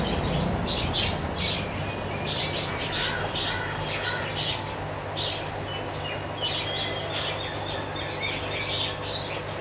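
Small birds chirping, many short high calls in quick runs, over a faint steady low hum.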